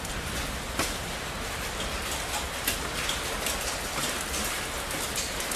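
Steady rain falling on hard city surfaces, with a few single drops ticking sharply now and then over a low rumble.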